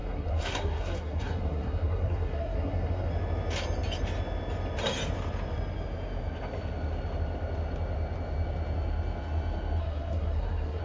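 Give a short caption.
Diesel locomotives running with a deep, steady engine rumble as they move slowly.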